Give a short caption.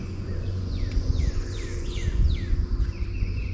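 Birds singing: bursts of a rapid trill and runs of quick descending chirps, over a low steady hum.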